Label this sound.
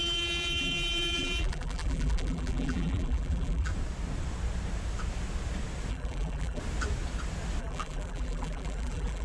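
vehicle horn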